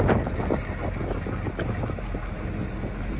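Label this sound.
car engine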